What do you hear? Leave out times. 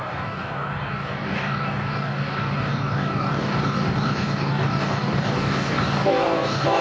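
BNSF freight train passing.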